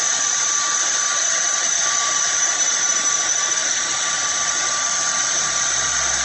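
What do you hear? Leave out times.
Sculpfun S30 Pro diode laser engraver running during an engraving job: a steady rushing hiss of its air assist and cooling fan blowing through the nozzle, with a faint thin whine under it that drops out now and then.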